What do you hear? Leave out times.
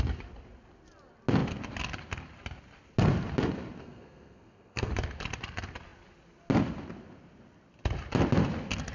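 Fireworks display.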